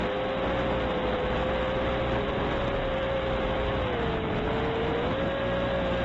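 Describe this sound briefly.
Electric motors and propellers of a small radio-controlled FPV aircraft whining loudly, the pitch rising and falling as the throttle changes, over a steady low hum.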